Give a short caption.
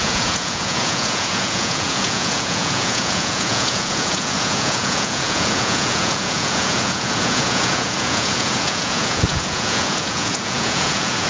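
Torrential rain pouring onto a flooded street.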